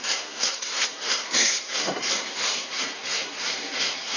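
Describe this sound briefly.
Autorack freight cars rolling past: a steady rumble of steel wheels on rail, with repeated clicking and knocking over rail joints.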